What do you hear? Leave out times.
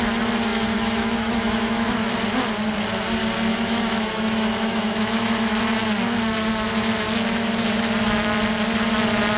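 Small multirotor drone's electric motors and propellers whining steadily, the pitch wobbling briefly now and then as it manoeuvres.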